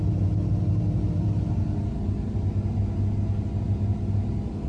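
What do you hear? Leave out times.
John Deere combine harvesting soybeans, heard from inside the cab: a steady engine and machinery hum.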